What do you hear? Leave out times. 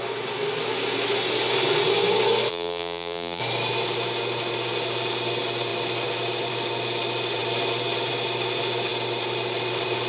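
Grizzly G0602 metal lathe spindle spinning up.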